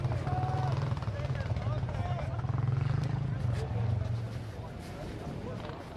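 A nearby engine running steadily with a low hum under voices, dropping away about four and a half seconds in.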